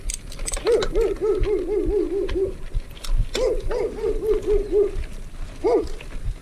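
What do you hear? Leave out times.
Mountain bike rolling over rough stone paving: a steady low rumble of the tyres with scattered clatter from the bike. Over it an animal calls in three quick runs of short repeated notes.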